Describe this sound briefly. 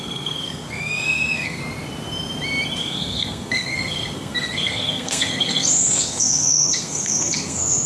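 Two juvenile northern goshawks calling from the nest, begging for food: a run of short, repeated rising-and-falling calls.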